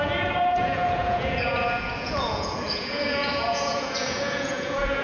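Indoor handball practice on a wooden court: sneakers squeaking in held squeals about a second long and a handball bouncing with sharp knocks, echoing through the large sports hall.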